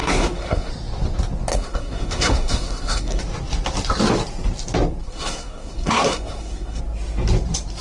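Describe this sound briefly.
Hands handling and opening a small cardboard trading-card box: scattered taps, scrapes and knocks of cardboard.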